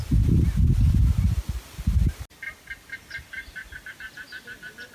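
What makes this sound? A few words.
wind, bird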